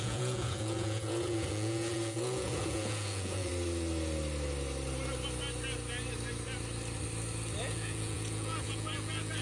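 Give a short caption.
An old SUV's engine, running with the bonnet open, is revved repeatedly from the driver's seat. It climbs and drops several times.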